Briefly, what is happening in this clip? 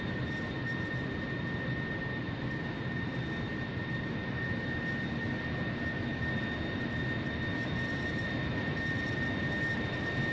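Ship's engine room machinery running.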